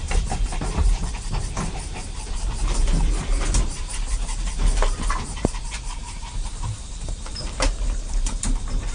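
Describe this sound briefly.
Chihuahua puppies scrabbling about in a wire pen: irregular clicks and rattles of claws and paws on the metal mesh.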